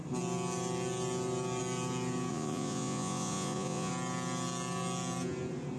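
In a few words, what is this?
ship horn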